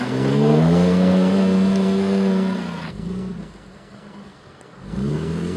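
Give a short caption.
Toyota Land Cruiser 80-series engine and exhaust revving under load while off-roading.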